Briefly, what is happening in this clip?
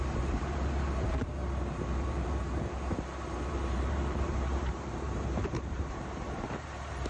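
Semi truck driving at highway speed, heard from inside the cab: a steady low engine drone with road and tyre noise and a few light clicks or rattles.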